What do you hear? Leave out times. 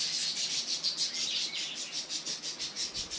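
Small birds chirping.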